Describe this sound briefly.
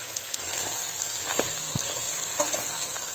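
Boiled white beans, meat and onion sizzling in oil and tomato and pepper paste in a steel pot, stirred with a wooden spoon that scrapes and knocks against the pot now and then.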